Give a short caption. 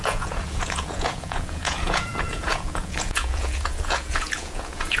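Close-miked chewing of a mouthful of rice and butter chicken curry, with many short wet mouth clicks and smacks throughout. There are soft squelches from a hand mixing rice into the curry.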